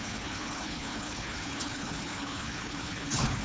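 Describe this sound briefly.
Automatic braided-sleeving threading machine for wire harnesses running with a steady hum.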